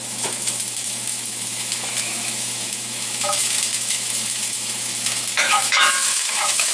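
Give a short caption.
Sweet potato leaves and vegetables sizzling as they are stir-fried in a hot cast-iron skillet, with a wooden spatula clicking and scraping against the pan in bursts.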